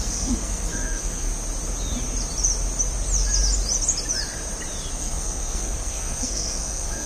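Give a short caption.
Outdoor ambience of a wooded hillside: insects droning steadily and high-pitched, with short bird chirps now and then.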